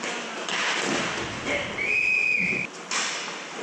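Inline hockey play on a plastic sport-court floor: sticks and the puck clack against it. A referee's whistle sounds once near the middle, a single steady blast of about a second.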